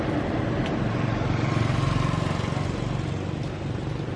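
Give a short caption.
A motor vehicle's engine running.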